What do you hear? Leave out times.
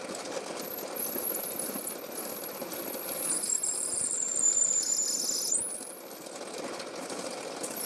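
Benchtop drill press running while a 4 mm bit opens out the pilot hole in a small solid metal bar clamped in a vise.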